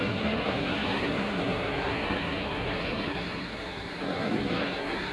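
Sea water rushing and splashing against a bundled reed boat hull under way: a steady wash of surf that swells briefly about four and a half seconds in.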